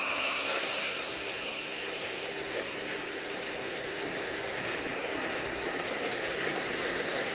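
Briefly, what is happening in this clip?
Whine of a scale RC wheel loader's electric motors and hydraulic pump, wavering and gliding up and down in pitch as it works, over a steady mechanical din.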